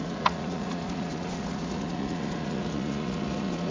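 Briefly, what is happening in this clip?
Aquarium pump humming steadily, with a couple of faint sharp clicks or taps.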